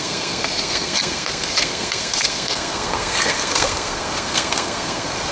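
Knife and hand work on a carved wooden stick and an iron frying pan's metal handle: a run of about six sharp clicks, roughly three a second, then softer scraping and a few light clicks.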